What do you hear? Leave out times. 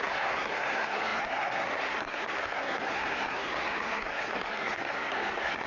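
Large audience applauding.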